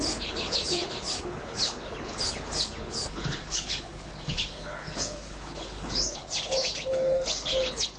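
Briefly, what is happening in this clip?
Baya weavers chattering in a flock: many quick, high chirps tumbling over one another.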